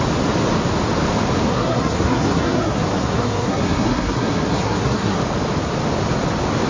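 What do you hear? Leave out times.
Shallow rocky river flowing over stones: a steady, loud rushing hiss of running water.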